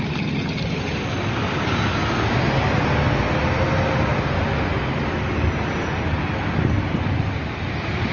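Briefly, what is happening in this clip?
City street traffic: cars and buses passing steadily.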